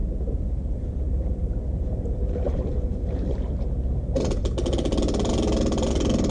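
A steady low rumble, then about two-thirds of the way through a pickup truck's engine starts up suddenly and runs at a steady idle.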